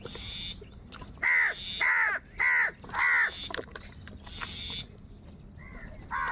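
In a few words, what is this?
crow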